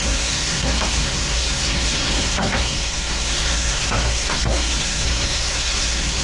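Burger patties, jalapeño slices and mushrooms sizzling steadily on a flat-top griddle. Metal spatulas scrape and tap on the griddle several times as the food is turned.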